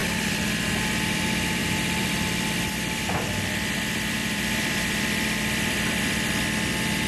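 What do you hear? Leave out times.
Toilet paper converting machinery running.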